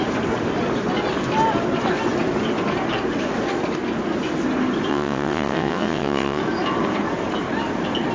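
Stadium crowd noise: a steady din of many spectators' voices, with a few single shouts standing out.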